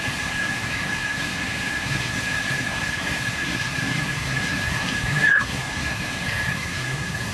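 Outdoor ambience: a steady low rumble with faint short chirps now and then, and about five seconds in one loud, short call that drops sharply in pitch.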